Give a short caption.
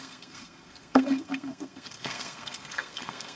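Metal cooking pots, a lid and a ladle clinking and knocking as they are handled over a wood fire, a few clinks ringing briefly, with the fire crackling throughout in small sharp snaps.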